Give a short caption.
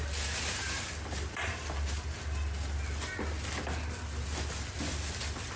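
Plastic grocery bags crinkling and a woven plastic basket rustling as a baby monkey climbs about inside it, with scattered light clicks and knocks over a steady low hum.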